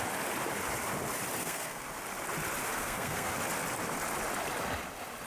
tondatei.de: cala llombards
wellen, meer, brandung